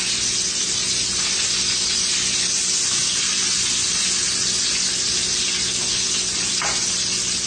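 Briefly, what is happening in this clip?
Salmon fillets sizzling steadily in grapeseed oil in a hot pan as they sear.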